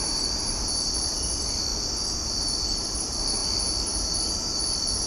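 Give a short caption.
Night chorus of insects in tropical forest: steady, high-pitched trilling.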